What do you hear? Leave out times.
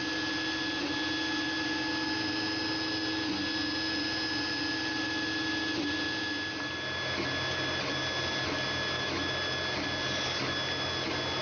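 Creality Ender 3D printer running a print: a steady whine from its stepper motors and cooling fans, with several held tones.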